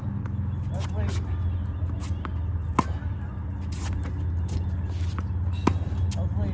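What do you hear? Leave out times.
Tennis ball practice against a ball machine.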